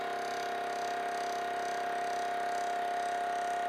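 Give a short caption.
Vertical milling machine running with a 60-degree dovetail cutter taking a power-fed cut along a cast-iron gib: a steady whine of several tones that shifts abruptly in pitch a few times.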